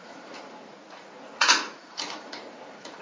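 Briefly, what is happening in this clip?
Light metal clicks from a screwdriver working the power-cord screws on an electric dryer's terminal block.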